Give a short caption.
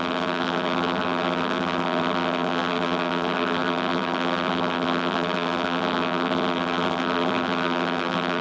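Home-movie film projector running: a steady mechanical whir and rattle with a constant low hum, unchanging throughout.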